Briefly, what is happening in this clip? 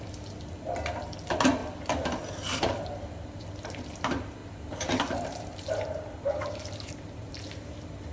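A steel spoon stirring thick, moist khichdi in a pan: soft squelching scrapes and light clinks of the spoon against the pan at irregular intervals.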